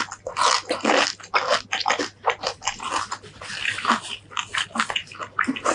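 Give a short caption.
Close-miked eating: sharp crunching bites into crisp raw vegetable sticks and bits of fried fish, with chewing in between, dozens of crunches over the stretch.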